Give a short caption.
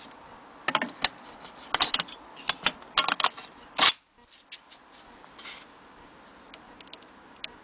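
Irregular clicks and light knocks from hands handling a Singer 222K Featherweight sewing machine, its metal parts being moved and tapped.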